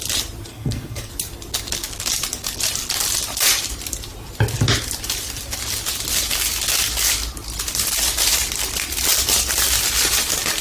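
Crinkling and tearing of shiny metallic foil gift wrap being pulled open by hand, with a sharp snap about three and a half seconds in.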